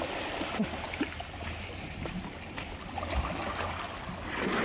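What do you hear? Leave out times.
Small waves lapping and washing over rocks and weed at the water's edge, swelling and easing in gentle surges.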